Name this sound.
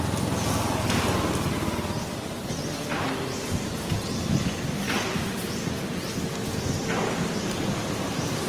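leaf rustling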